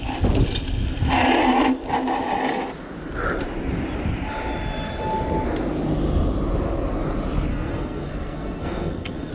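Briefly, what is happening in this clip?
Heavy wind roar on the camera's microphone while a mountain bike descends fast on asphalt.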